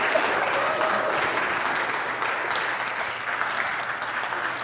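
Congregation applauding, a steady patter of many hand claps that slowly fades.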